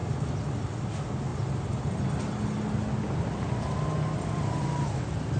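Street traffic close by, with motorbike and car engines running in a steady low rumble and a few faint clicks.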